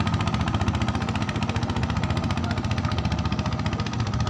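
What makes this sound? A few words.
boat engine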